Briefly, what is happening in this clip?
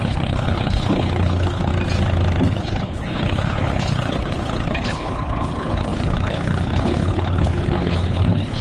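Engine running steadily, a low heavy hum like an idling tractor or truck.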